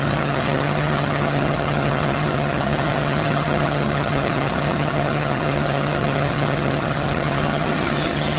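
Fire engine's motor running at a steady speed, a constant low drone with a steady hiss over it.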